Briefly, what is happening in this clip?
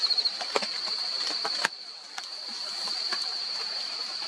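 Steady, high-pitched drone of tropical forest insects, swelling and pulsing in places.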